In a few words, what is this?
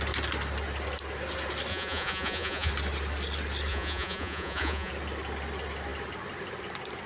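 hum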